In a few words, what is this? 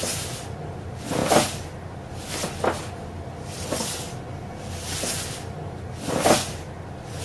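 cat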